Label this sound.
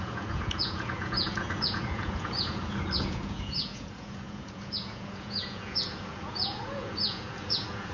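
bird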